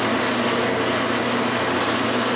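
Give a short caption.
12-inch Clausing metal lathe running steadily, its three-jaw chuck spinning.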